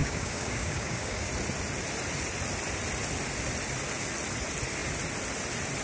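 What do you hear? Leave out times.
Steady rush of a flooded river's fast, churning water.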